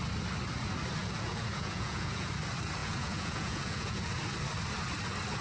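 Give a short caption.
Steady rush of breaking ocean surf, with a low rumble of wind on the microphone underneath.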